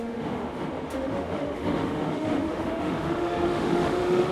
Metro. from north-west to center, Moscow, Russia - Station. Escalators, more trains far away that still sound close. Exit
After a few stops of which the distance is about 5 minutes, FULL SPEED, we reach one of the incredilbly grand and impressively decorated stations and leave the train. nonstop you hear new trains arriving and leaving while we are taking the endless escalator up to the daylight.